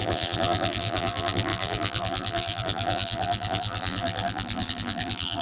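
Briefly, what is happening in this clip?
Old 'Peter' diesel engine running steadily with an even, rapid firing beat while it drives a tubewell water pump by a flat belt off its flywheel.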